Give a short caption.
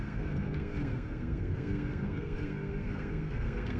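Jet ski engine running under way, its pitch rising and falling as the throttle changes, over a steady rush of water and wind.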